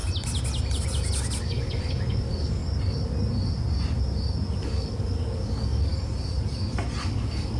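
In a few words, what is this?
insect chirping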